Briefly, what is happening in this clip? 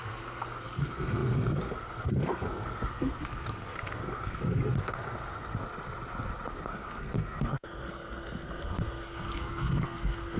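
Swimming-pool water heard from underwater.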